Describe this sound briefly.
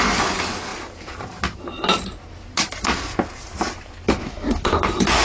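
Parkside cordless drill boring into a wooden block in four runs, its motor whine dipping and rising in pitch as the bit loads up and frees.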